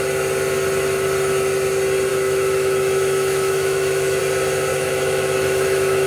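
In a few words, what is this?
milling machine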